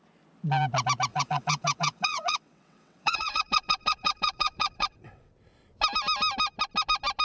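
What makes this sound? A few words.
goose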